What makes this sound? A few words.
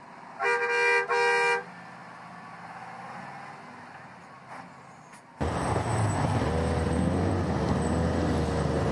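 truck engine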